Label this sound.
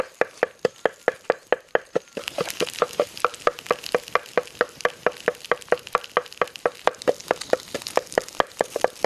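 mortar and pestle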